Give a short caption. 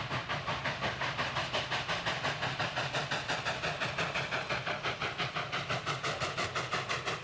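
Norfolk & Western steam locomotive working a train, its exhaust chuffing in a steady, even beat.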